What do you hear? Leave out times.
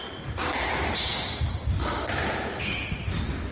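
Squash rally.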